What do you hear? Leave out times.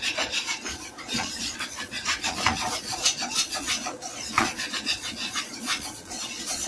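A wire whisk stirring stiff mashed potatoes in a metal saucepan: faint, quick, repeated scraping strokes.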